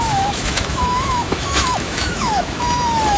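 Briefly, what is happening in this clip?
A dog whining: a string of short high whines, most sliding down in pitch.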